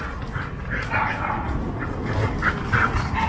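Australian shepherds playing rough, with short whines and yelps and panting.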